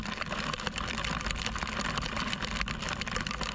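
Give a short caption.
Motor scooter riding at road speed in heavy rain: steady wind rush on the microphone and tyre hiss on the wet road, with the engine's drone underneath.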